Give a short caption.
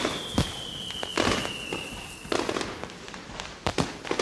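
Fireworks display: aerial shells going off in rapid, irregular bangs.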